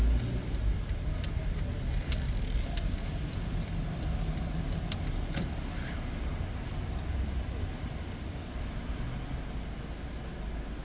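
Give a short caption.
Car heard from inside the cabin while driving: a steady low engine and road rumble.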